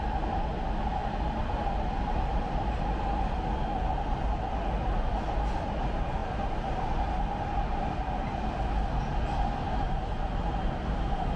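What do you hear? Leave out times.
LA Metro D Line subway train running underground, a steady loud rumble with a droning hum over it.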